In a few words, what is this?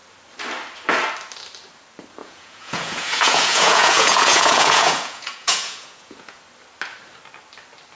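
plastic debris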